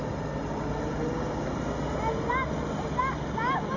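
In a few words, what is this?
tractor engine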